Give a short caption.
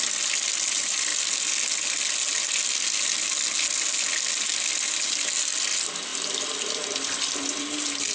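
Kitchen faucet running into a stainless steel sink, the stream splashing over a knife blade held under it and wiped with a cloth.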